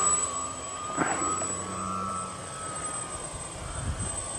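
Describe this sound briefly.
Radio-controlled flying-wing model plane's propeller motor whining steadily in flight, the pitch shifting slightly as it passes and turns.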